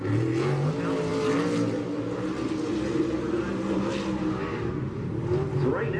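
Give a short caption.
Several dirt-track race car engines running together as the cars circle the oval, their pitch rising and falling as they accelerate and lift through the turns.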